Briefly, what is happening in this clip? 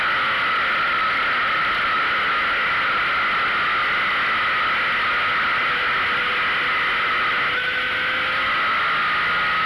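Street stock dirt-track race car's engine running hard at racing speed, loud and continuous.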